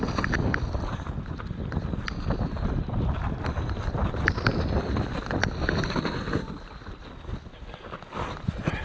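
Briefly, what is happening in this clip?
Mountain bike riding over a rough dirt trail: tyre rumble and a constant run of rattling knocks from the bike over the ground, with wind buffeting the camera microphone.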